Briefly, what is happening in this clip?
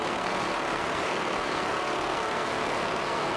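Honda CBX 250 Twister's single-cylinder four-stroke engine running at a steady cruise, heard from the rider's camera with loud wind rush over the microphone.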